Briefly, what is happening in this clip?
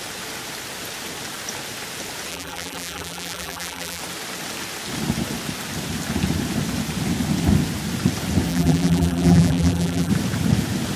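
Steady rain falling.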